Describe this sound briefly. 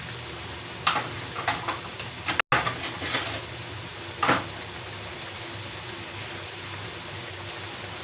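Tomato-and-chilli sauce simmering and sizzling in a steel wok.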